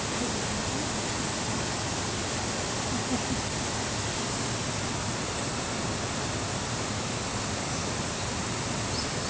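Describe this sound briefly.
Steady outdoor background hiss, even and unbroken, with no distinct events.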